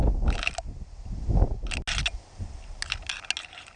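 Tall dry grass brushing and scraping against the camera and microphone in several short rustling swishes as it is pushed through, with wind rumbling on the microphone for about the first second.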